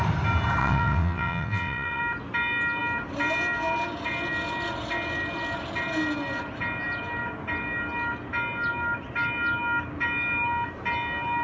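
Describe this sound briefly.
Level-crossing warning bell ringing in rapid, even strokes while the crossing is active.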